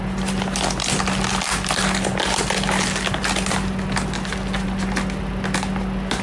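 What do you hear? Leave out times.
Bubble wrap and plastic packaging crinkling and rustling as hands unwrap a package, in irregular handfuls.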